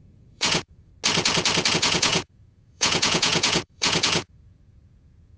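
Typing: rapid keystroke clicks in four short runs, as a line of text is typed.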